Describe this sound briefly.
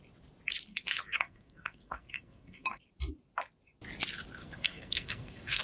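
Exotic Shorthair cat chewing and biting milk-soaked freeze-dried meat patties, close up: quick crisp crunches and clicks in irregular runs.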